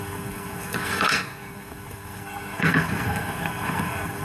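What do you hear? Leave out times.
Small scale-model parts clicking and knocking against each other as they are handled and fitted together by hand.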